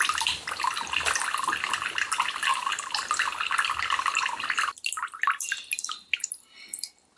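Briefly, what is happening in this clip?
Water trickling and dripping down a stone-tile wall into the water of a glass aquaterrarium, fed by a small submersible pump.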